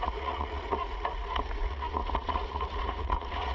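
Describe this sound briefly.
Wind buffeting a handlebar-mounted camera on a mountain bike riding downhill on a dirt trail, over a steady rumble of tyres on dirt. Many short clicks and rattles come from the bike going over bumps.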